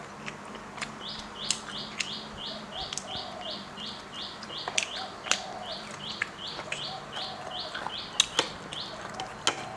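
A bird calls a quick run of short, high, rising chirps, about three a second for some six seconds, while a lower call repeats every couple of seconds. Over it come sharp clicks and crunches of chewing close to the microphone.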